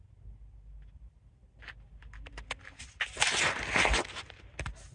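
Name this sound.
footsteps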